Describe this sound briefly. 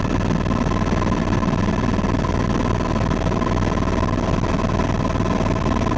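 Helicopter in flight heard from inside the cabin: a steady engine and rotor drone with a constant whine that holds one pitch.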